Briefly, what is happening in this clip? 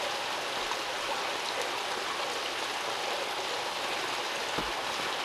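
Steady rush of a stream running through the bush.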